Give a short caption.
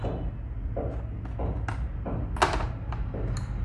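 Small metal sewing-machine parts and a screwdriver clicking and clinking as they are picked up and set down on a wooden workbench: a dozen or so short, sharp taps.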